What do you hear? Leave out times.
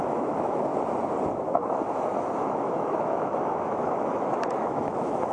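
Whitewater rapid rushing and crashing around an inflatable raft, with waves breaking over the bow: a steady, dense, somewhat muffled roar of water that does not let up.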